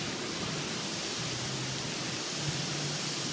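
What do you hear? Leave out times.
Steady outdoor background hiss with a faint low hum underneath and no distinct events.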